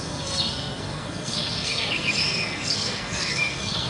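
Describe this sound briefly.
A chorus of small songbirds chirping and twittering over a steady low rumble.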